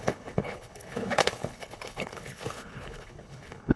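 Plastic shrink-wrap crinkling and tearing as it is pulled off a cardboard product box, with small crackles and clicks that die away near the end.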